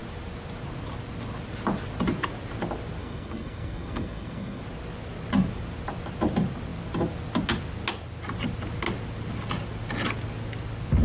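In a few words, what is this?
gas strut clip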